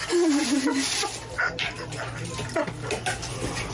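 A woman's brief wavering laugh near the start, followed by several light clinks and knocks of glassware and dishes.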